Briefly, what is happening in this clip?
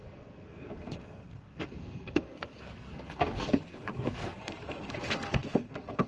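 Irregular knocks, thumps and clatter of a person moving about a fibreglass bass boat's deck while handling a freshly landed smallmouth bass, over a steady wash of wind on the microphone and water against the hull.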